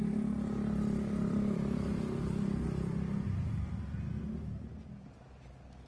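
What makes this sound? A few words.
engine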